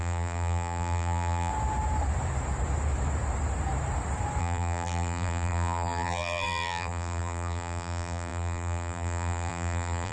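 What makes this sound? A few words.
rooster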